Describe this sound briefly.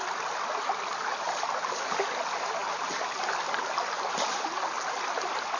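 Steady rushing of a flowing creek, an even hiss with no change.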